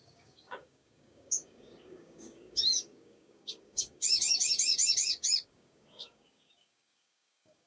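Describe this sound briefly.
Female olive-backed sunbird calling.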